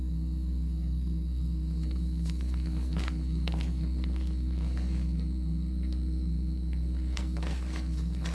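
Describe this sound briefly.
A steady low drone with faint scattered ticks.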